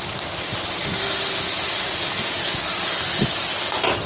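Chopped vegetables sizzling in hot oil in a steel wok, with a few sharp clicks of the spatula against the pan, once early and twice about four seconds in.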